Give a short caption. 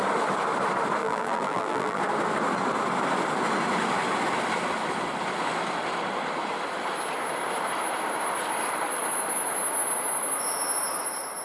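ED9M electric multiple unit approaching and passing.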